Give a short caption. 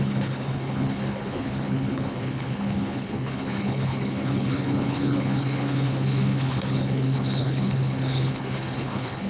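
Crickets chirping faintly: a steady string of short high chirps over a constant higher insect buzz.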